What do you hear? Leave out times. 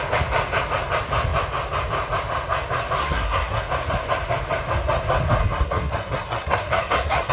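Nickel Plate Road 765, a 2-8-4 Berkshire steam locomotive, approaching under power: its exhaust chuffs in a fast, steady beat that grows steadily louder as it nears.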